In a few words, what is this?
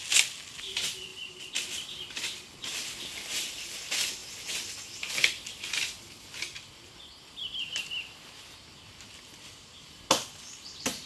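machete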